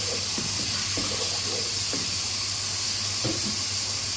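Tomato-and-spice masala with a little added water sizzling steadily in a pot, with a few soft scrapes and taps of a wooden spatula stirring it.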